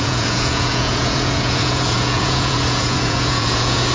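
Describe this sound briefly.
Diesel engine of harvest machinery running at a steady speed, a constant low drone with no change in pitch.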